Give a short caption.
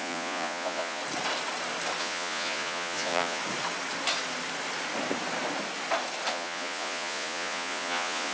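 Caterpillar 345C L long-reach excavator's diesel engine running under load while its demolition jaws crush the concrete top of a silo. Repeated sharp cracks and a steady rattle of breaking, falling concrete run throughout.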